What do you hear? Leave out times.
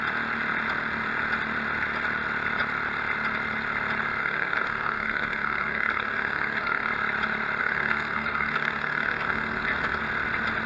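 Maytag Model 72 twin-cylinder two-stroke engine powering a homemade motorbike, running steadily as the bike rides along, heard up close from the frame.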